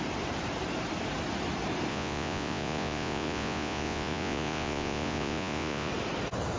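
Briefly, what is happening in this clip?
Rain-swollen creek rushing and churning over rocks, a steady wash of water noise.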